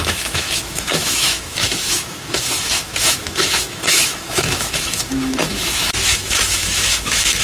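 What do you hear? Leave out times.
Bare hands slapping and smoothing wet mud plaster: irregular sharp slaps among steady wet smearing and scraping.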